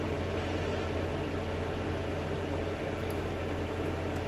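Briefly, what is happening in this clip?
Steady, unchanging fan-like hum with a low drone and an even hiss.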